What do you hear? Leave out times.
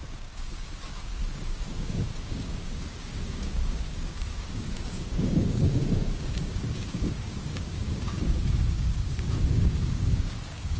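Steady rain hissing.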